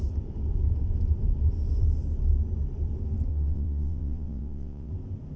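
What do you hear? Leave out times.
Low rumble of a car's engine and tyres heard from inside the cabin while driving through city streets.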